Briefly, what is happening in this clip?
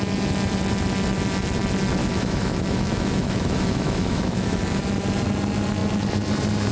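Motors and propellers of a small camera-carrying drone, heard from its onboard camera: a loud, steady hum made of several tones that drift slightly in pitch now and then.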